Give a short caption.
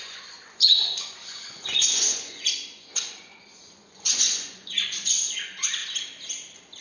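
Budgerigars chirping and chattering in a cage, short calls and pitch-gliding squawks coming in quick bursts with brief gaps between them.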